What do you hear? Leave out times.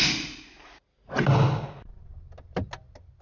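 A door slamming.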